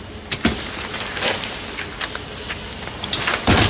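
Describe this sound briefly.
Fold-over roof top tent being opened by hand: a couple of knocks and clicks as the folded tent and its aluminium ladder are handled.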